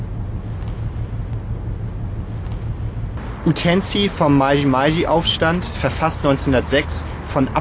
Echos unter der Weltkuppel 08 Über der Stadt MajiMaji